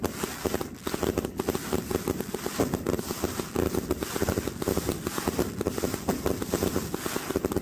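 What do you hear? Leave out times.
A 200-shot consumer firework cake firing without a pause.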